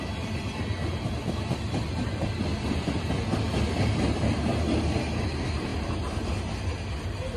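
CSX open-top coal cars rolling past: a steady rumble and clatter of steel wheels on the rail, loudest about halfway through.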